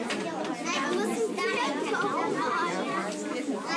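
Many children chattering at once, with adults' voices mixed in, a continuous babble of overlapping voices in a crowded room. It is loudest about one and a half seconds in.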